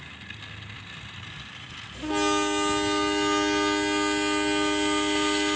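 A train horn starts suddenly about two seconds in and holds as a loud, steady chord of several notes. It is a locomotive horn sound played for the wooden model trains' horn battle.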